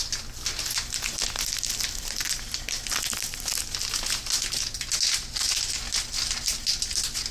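Irregular crinkling of a handled package or wrapper, made of many small close-up crackles that keep on without a break.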